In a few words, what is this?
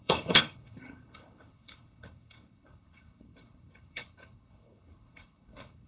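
mug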